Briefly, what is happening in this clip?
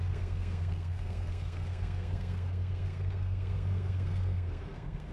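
Heavy rain and gusting wind beating on a car, heard from inside the cabin as a dense, loud rush.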